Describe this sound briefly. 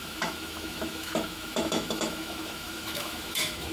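Metal kitchen tongs clicking and clacking as boiled corn cobs are lifted from a pot onto a plate: scattered sharp clicks.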